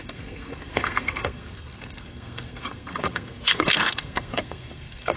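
Small cardboard and plastic miniature toy boxes clicking and tapping on a tabletop as they are handled and set down, then a loud crinkling rustle of a printed wrapper being torn open about three and a half seconds in.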